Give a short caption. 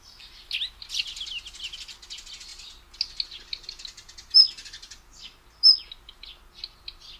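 Small songbirds chirping and singing.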